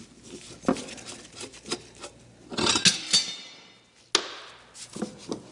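Hand tools clanking against metal as they are handled and set down, a few separate sharp knocks; one clank about halfway rings briefly.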